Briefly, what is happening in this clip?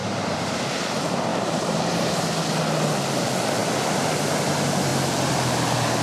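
Motorboat engine running, with water and wind noise, growing steadily louder.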